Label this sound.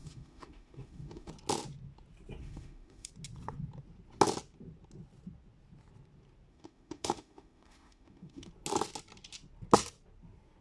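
rune stones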